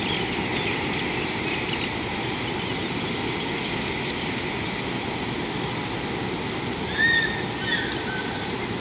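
Outdoor bush ambience: a steady low background hiss with faint scattered bird chirps, and a bird calls twice with short up-and-down whistled notes about seven and eight seconds in.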